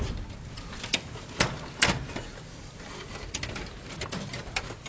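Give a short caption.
Scattered clicks and light knocks of hands handling parts inside an open desktop computer case, around the hard drive and its cables.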